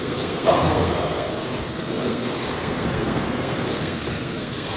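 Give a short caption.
Oxy-fuel torch flame hissing steadily while brazing a copper refrigeration pipe joint.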